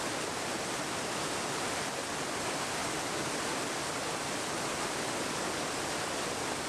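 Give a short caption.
Rushing stream water, a steady, even rush with no break.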